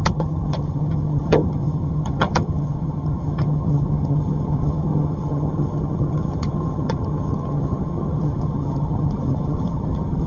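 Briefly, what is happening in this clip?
A 2016 Ford Escape driving along, heard inside the cabin: a steady engine and road drone with a low hum.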